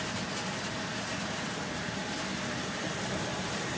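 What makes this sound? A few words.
potato cutter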